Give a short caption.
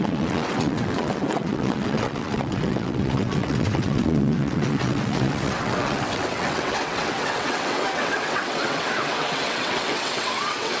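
Wooden roller coaster train rumbling along the track, with wind on the microphone.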